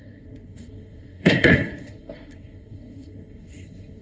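A stainless steel mixing bowl set down on a stand mixer's base with a sharp metallic clank that rings briefly, followed at once by a second lighter knock.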